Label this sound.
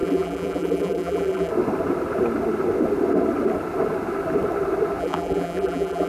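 underwater water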